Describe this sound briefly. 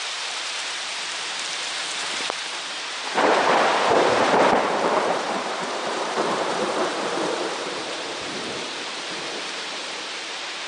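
Thunderstorm: steady rain hissing.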